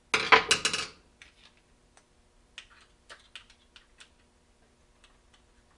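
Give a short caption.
Light clicks and clinks of a roof-rack crossbar foot clamp being handled and its screw loosened with a T-handle key.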